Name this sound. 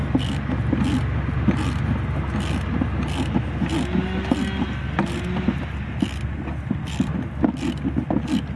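ratchet wrench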